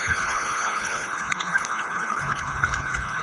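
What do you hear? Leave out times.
Underwater sound through a diver's camera housing: a steady hiss with scattered sharp clicks and irregular low rumbles of scuba divers' exhaled bubbles.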